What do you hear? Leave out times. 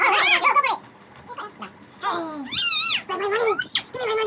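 Young girl's high-pitched squealing laughter in repeated short bursts.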